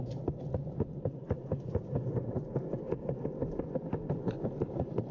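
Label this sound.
footsteps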